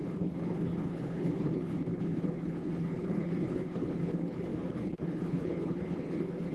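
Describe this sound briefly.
Single-engine light aircraft's piston engine and propeller running at a steady cruise setting, heard inside the cockpit as an even, unchanging hum.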